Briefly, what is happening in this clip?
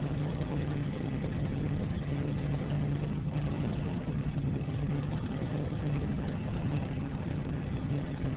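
Italika V200 motorcycle being ridden at a steady pace: the engine drones evenly under a rush of wind over the microphone.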